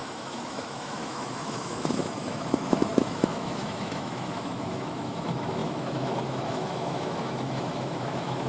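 Small OO-gauge model tank locomotive running along the track with a steady motor and wheel hum, with a short cluster of sharp clicks about one and a half to three seconds in as its wheels run over the track.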